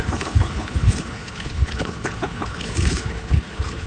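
A dog tearing and chewing grass: soft, irregular crunches and low thuds.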